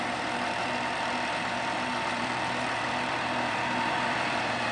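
International Harvester tractor engine running steadily at idle, a low hum with a thin, steady high tone over it.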